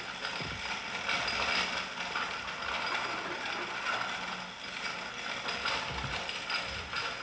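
Continuous rapid mechanical clicking and rattling of the hoisting gear used to take the church bells down from the tower.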